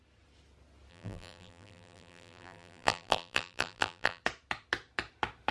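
A metal spoon tapping quickly on a plastic bath bomb mould, about a dozen sharp taps at roughly five a second, then the spoon put down on a granite worktop with a short metallic ring. A single soft knock comes about a second in.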